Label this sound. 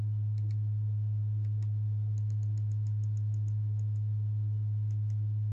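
remote control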